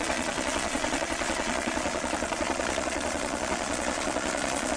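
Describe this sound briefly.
Bell UH-1 Iroquois (Huey) helicopter running loud, its two-bladed rotor giving a rapid, rhythmic chop over the turbine.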